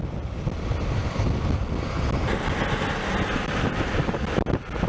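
Road and wind noise from a moving vehicle, with wind buffeting the microphone, and a few sharper gusts near the end.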